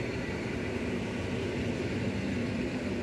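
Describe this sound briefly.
Old PKP class EN57 electric multiple unit pulling into a station platform: wheels rumbling on the rails with a motor hum.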